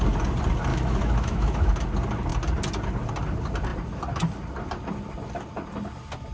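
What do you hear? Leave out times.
Floatplane's piston engine running at low idle and winding down as the propeller slows, the engine sound fading steadily.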